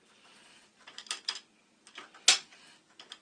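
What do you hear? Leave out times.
Ridgid 00-R ratcheting hand pipe threader clicking as its handle is worked back and forth, the dies cutting threads into black iron pipe.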